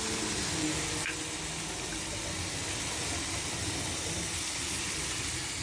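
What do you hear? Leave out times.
Marinated pork and raw chicken pieces sizzling steadily on a hot grill grate.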